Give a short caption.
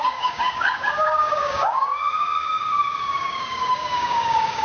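Riders screaming on a spinning tube water slide over rushing, sloshing water.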